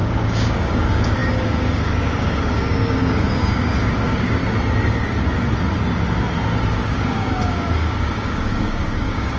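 Mercedes-Benz Citaro C2 city bus with its OM 936 six-cylinder diesel engine idling steadily while standing still, a constant low hum.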